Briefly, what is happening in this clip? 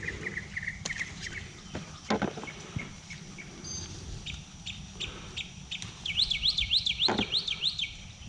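Wild songbirds singing: repeated short trills of rapid high notes, over and over. A few sharp clicks come in between them.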